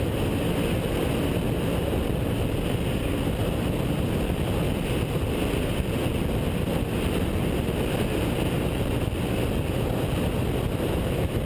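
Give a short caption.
Enduro motorcycle engine running hard at speed on a dirt track, under heavy wind rush on the helmet-camera microphone.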